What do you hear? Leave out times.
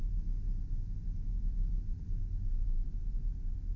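Inside the cab of a 2003 GMC Sierra 2500HD with its 6.0-litre V8, driving: a steady low engine and road rumble.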